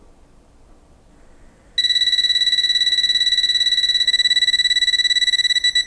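A TOPTES PT520A combustible gas leak detector sounds its alarm as it picks up gas from a stove burner that has just been turned on. About two seconds in, a loud, steady, high-pitched beep tone starts abruptly, and near the end it breaks into rapid beeping, about five beeps a second.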